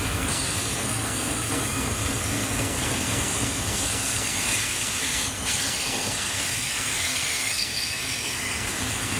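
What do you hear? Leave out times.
Intermodal freight train cars carrying semi-trailers rolling past on curved track: a steady rumble of steel wheels on rail, with a high wheel squeal coming and going.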